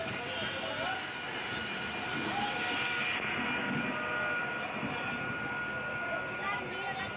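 Eastern Railway EMU local train running along the track, a steady rumble with a thin high whine that sets in about two and a half seconds in. Voices chatter in the background.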